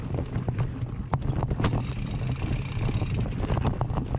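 Mountain bike rolling over a root-strewn dirt trail, with a steady rumble of wind on the microphone and frequent sharp clicks and knocks from the bike rattling over the roots.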